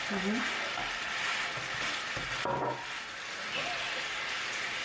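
Hamburgers frying in olive oil in a frying pan, a steady sizzle, while a utensil stirs and pokes them. There is one sharp knock about two and a half seconds in.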